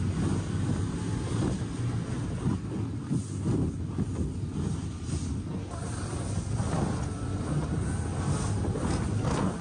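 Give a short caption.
Snowmobile running along a snowy trail, a steady engine and track rumble with many knocks and rattles from the bumpy ride.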